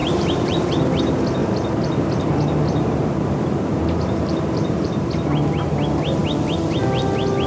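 A bird calling in fast series of short chirps, high twittering notes with lower falling ones. The chirps come in a bout at the start and another from about two-thirds in, over a steady low hum.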